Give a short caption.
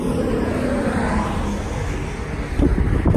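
A passing vehicle on the road with low wind rumble on the microphone.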